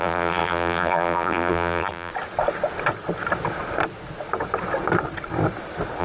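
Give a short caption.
Choppy river water splashing and slapping against a canoe's hull, with sharp irregular slaps and knocks over a steady wash of moving water.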